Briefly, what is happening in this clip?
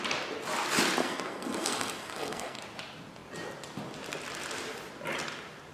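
Handling noise from assembling a pressure washer's spray wand and gun.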